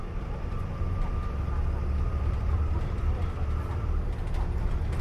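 Dennis Trident double-decker bus on the move, heard from the upper deck: the diesel engine and drivetrain give a steady low rumble. A thin steady whine rides over it for about four seconds and stops near the end.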